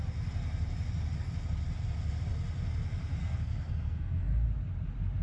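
Ford F450 pickup's engine rumbling low and steady as the truck crawls a tight off-road trail, growing heavier about four seconds in as it takes more throttle. A steady hiss runs over it.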